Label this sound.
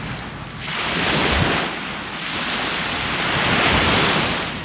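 ocean waves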